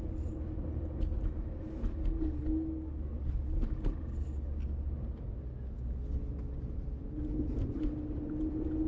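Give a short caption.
Electric kick scooter riding along a street: its motor whines at a steady pitch over low road and wind rumble.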